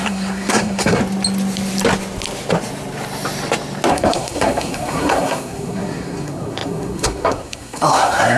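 Knocks, clicks and rustling as a man climbs onto a step stool and reaches behind a washer and dryer to unplug a freezer's cord. A steady electrical hum, the freezer running, cuts off about seven and a half seconds in as it is unplugged, followed by a short grunt.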